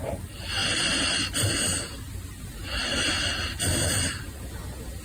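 Saint Bernard puppy snoring gently in her sleep: two slow breaths about three seconds apart, each a soft airy hiss ending in a short low puff, with a third breath starting near the end.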